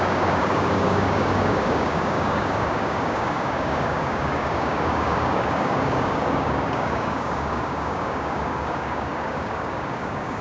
Paulista Avenue, Sao Paulo - São Paulo, Brazil - Av. Paulista
Paisagem Sonora da Avenida Paulista
Soundscape Paulista Avenue.
3 September, 21:30